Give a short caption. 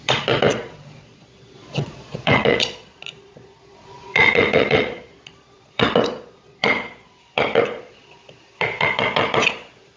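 Wood-carving chisel struck with a mallet while cutting into a wooden relief panel.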